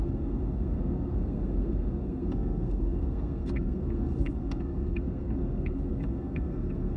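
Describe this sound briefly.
Steady road and engine noise inside a moving car's cabin.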